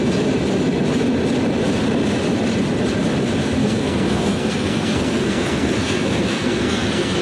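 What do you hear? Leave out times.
A train's cars rolling past close by, the wheels clattering over rail joints in a steady stream of clicks.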